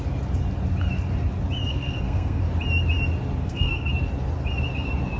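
A bird calling with short, high whistled notes, repeated about once a second from about half a second in, over a steady low rumble.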